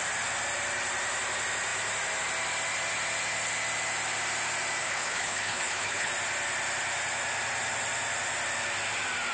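Semi-truck's diesel engine idling steadily, with a faint high whine that climbs slightly at the start and sinks near the end.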